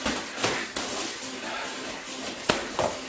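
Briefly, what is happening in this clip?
Kyokushin karate sparring.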